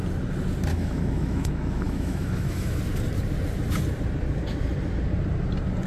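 Steady low rumble of a car driving slowly, heard from inside the cabin, with one sharp click about one and a half seconds in.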